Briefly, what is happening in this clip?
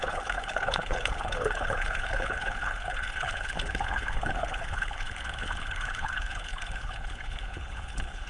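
Water gurgling and bubbling around an underwater camera, with many scattered small clicks.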